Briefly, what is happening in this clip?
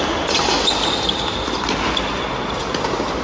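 Tennis ball bounced a few times on a hard court.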